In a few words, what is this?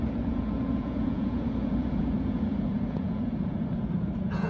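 light rail train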